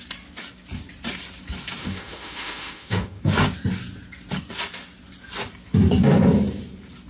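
Bunches of wet mallow leaves being shaken and handled over a stainless steel sink: leaves rustling and slapping, with light knocks against the steel and one louder thump about six seconds in.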